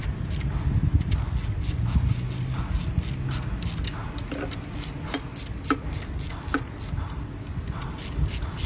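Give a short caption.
Ratchet wrench clicking in short quick runs and metal tools clinking against the camshaft caps of an open cylinder head.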